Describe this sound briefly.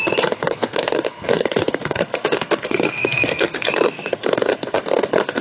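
Fireworks display.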